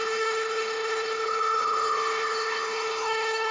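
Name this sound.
siren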